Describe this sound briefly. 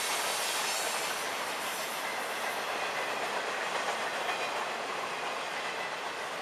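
Florida East Coast freight train cars rolling past close by, their steel wheels running and clattering over the rails in a steady loud rumble.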